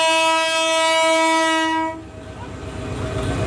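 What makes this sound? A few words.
locomotive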